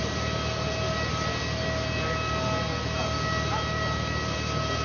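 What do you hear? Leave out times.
Parked jet aircraft running on the apron: a steady whine over a low rumble.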